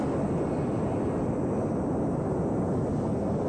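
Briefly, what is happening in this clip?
A small electric radio-controlled airplane in flight: a steady rush of propeller and air noise, with a faint motor whine that drifts slightly in pitch.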